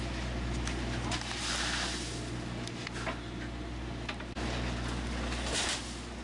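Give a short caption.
Boat's engine running with a steady low hum, with scattered knocks and thuds as ice and fish are dropped into a cooler.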